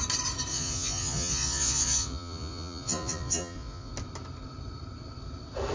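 Wire whisk stirring a thin cornstarch-and-water mixture in a stainless steel saucepan: a steady scraping swish for about three seconds that stops suddenly, followed about a second later by a few quick metallic clinks of the whisk against the pan.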